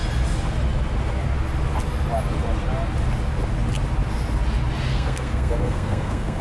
Mafamude, Portugal - Soundwalk, RTP
Soundwalk in RTP, Porto.
Zoom H4n and Zoom H2
Carlo Patrão & Miguel Picciochi